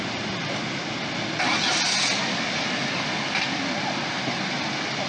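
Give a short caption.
Steady outdoor background noise.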